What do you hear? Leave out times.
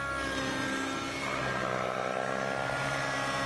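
A Thunder Tiger Raptor 90 nitro RC helicopter's glow engine and rotor blades running hard through 3D aerobatics. The pitch keeps rising and falling in waves as the engine is loaded and unloaded and the helicopter swings past.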